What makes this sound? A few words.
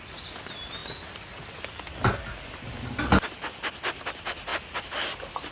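rain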